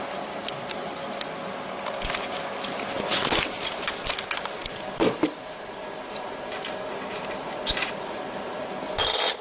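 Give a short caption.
Small hard objects, likely the optical mouse and its parts, handled on a work surface.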